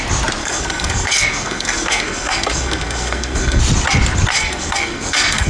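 About a dozen irregular sharp metallic clicks and clinks, some with a brief ringing, from a pneumatic telescopic mast being pumped up, its aluminium sections sliding up through the locking collars.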